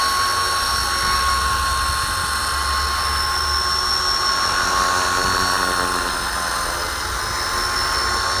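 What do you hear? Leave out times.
Copter X 250 electric model helicopter flying: a steady high whine from its motor and rotor, the pitch wavering slightly as the throttle changes.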